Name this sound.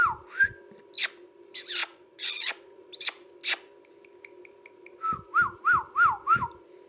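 clicking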